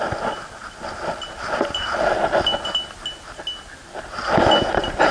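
Metal dog tags jingling on a collar with each stride, over paws rustling and crunching through dry leaf litter. The rustling grows louder and busier about two thirds of the way in.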